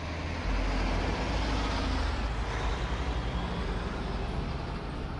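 Loaded car-carrier semi-truck driving past close by: heavy engine rumble and road noise, swelling about half a second in and holding steady.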